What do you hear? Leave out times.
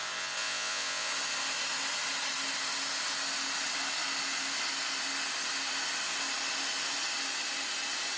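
Mitsubishi 110H1 wire EDM machine's dielectric-water pump motors and chiller running during a cut.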